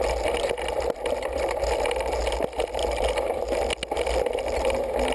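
Mountain bike ridden along a dirt trail, heard from a camera on the bike or rider: a steady rush of wind on the microphone and tyre noise, with scattered knocks and rattles from the bike over bumps.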